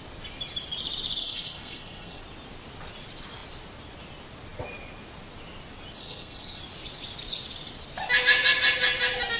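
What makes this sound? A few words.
llama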